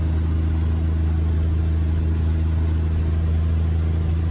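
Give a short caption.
Cummins ISM inline-six diesel engine in an International ProStar truck running steadily.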